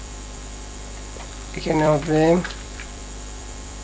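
Steady electrical mains hum picked up by the recording microphone. About two seconds in, a man's voice makes a brief vocal sound in two short parts, not words.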